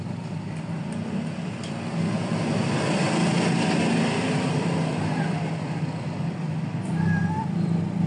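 Cat purring steadily, a low pulsing rumble close to the microphone. A broad hiss swells and fades in the middle.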